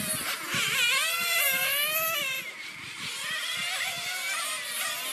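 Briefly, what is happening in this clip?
Several nitro RC touring cars with Novarossi glow engines racing round a track, their high-pitched engine notes overlapping and rising and falling as the cars accelerate and slow for the corners.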